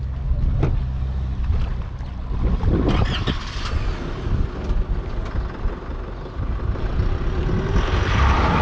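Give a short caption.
Pickup truck's engine running under load as it hauls a boat on its trailer up out of the shallows.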